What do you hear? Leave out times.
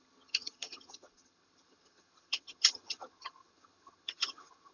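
Knife peeling and slicing raw potatoes on a plastic cutting board: faint, scattered scrapes and crisp clicks at an irregular pace.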